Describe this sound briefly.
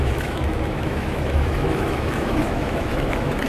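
Wet city-street ambience in the rain: a steady wash of noise.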